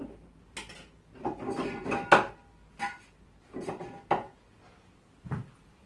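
Irregular knocks and clatter of household objects being handled and moved while someone searches for an item in a small room. The busiest clatter comes about one and a half to two and a half seconds in, followed by a few single knocks.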